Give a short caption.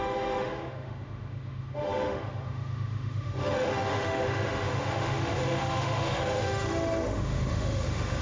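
Locomotive horn (Nathan K5HL airhorn on a CP ES44AC) blowing a long blast, a short blast and another long blast for the grade crossing, with the diesel locomotive's rumble underneath.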